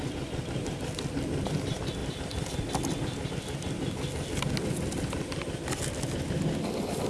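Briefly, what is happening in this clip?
Knife and scissors cutting into paper noodle cups and cardboard cans, heard as scattered sharp clicks and scrapes over a steady low outdoor background.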